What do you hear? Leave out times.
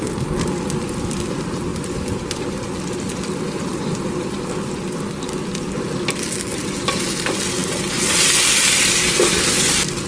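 Chicken thighs sizzling in oil in a steel paella pan on a gas grill, stirred and turned with a wooden spoon.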